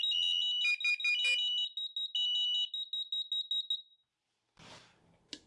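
SAFE-TECH interlinked fire alarms sounding in test mode. A rapidly pulsing high-pitched beep runs with a second, steadier tone and short lower beeps, and all of it stops about three and a half seconds in.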